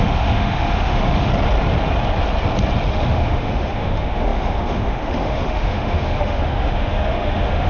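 Steady rush of wind over the camera microphone at about 55–63 km/h, mixed with the rolling rumble of a speed trike's wheels on asphalt as it coasts downhill.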